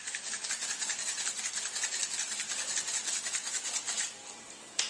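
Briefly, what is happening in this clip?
Ice rattling hard inside a sealed metal cocktail shaker, shaken in a fast, even rhythm.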